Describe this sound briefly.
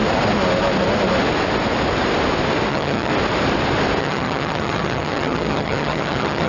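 Loud, steady rush of wind and water against an onboard camera on an offshore racing powerboat running at speed.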